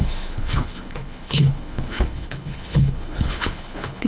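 Tarot cards being dealt out onto a wooden table: several soft taps and slides as each card is laid down.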